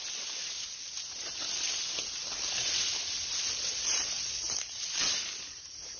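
Tall grass and oil palm fronds rustling and swishing as a person in rubber boots pushes through undergrowth on foot, with a louder swish a little over five seconds in. A steady high hiss runs underneath.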